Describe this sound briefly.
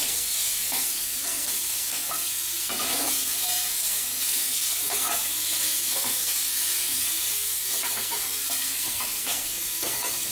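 Chopped green amaranth leaves sizzling in a pan as they are stir-fried, with frequent short scrapes and taps of a spatula against the pan.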